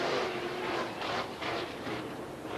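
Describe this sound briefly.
Winged 410 sprint car V8 engines on the dirt track just after the checkered flag, the pitch dipping as the throttle comes off.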